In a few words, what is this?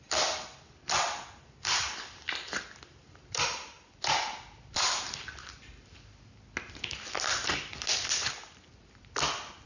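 slime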